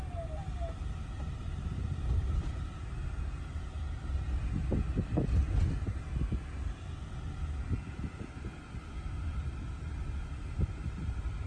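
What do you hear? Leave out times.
Car cabin rumble from the engine and tyres while driving.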